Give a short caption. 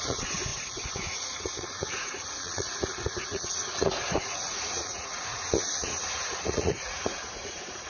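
A John Deere 4430's six-cylinder diesel runs at a distance while it pulls a Vermeer round baler. It sits under a steady hiss and frequent low bumps from wind or handling on the microphone.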